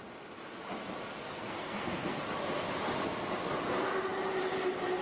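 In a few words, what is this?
electric train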